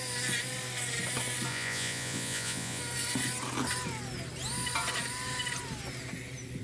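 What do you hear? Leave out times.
Battery-powered Ego string trimmer with a steady high-pitched motor whine.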